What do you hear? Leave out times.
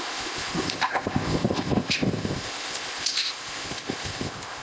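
Fresh cauliflower florets being snapped off the head and handled in a perforated bowl.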